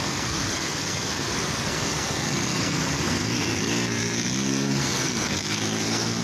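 Water rushing over rock at a small waterfall, a steady hiss. From about two and a half seconds in, a pitched drone comes in over it and shifts pitch a few times.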